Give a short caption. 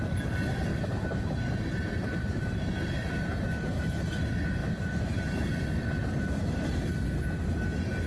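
Freight train of covered hopper cars rolling past: a loud, steady rumble of wheels on rail, with a thin steady high tone over it.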